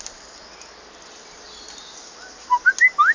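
A quick run of about six clear whistled notes near the end, short and mostly rising in pitch, over a steady background hiss with faint ticks.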